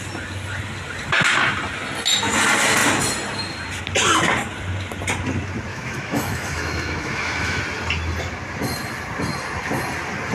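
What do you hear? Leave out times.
Steel hammer striking a propeller-shaft universal-joint cross on a steel block.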